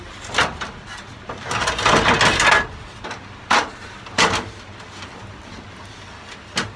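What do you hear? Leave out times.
Aluminium ladder being handled and pulled through a roof opening.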